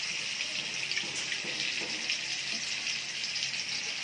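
Steady sizzle of potatoes frying in oil in a pan.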